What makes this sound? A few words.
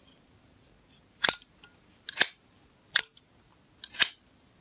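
lighter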